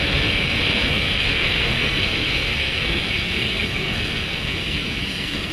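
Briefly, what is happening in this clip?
Steady rush of wind on the microphone.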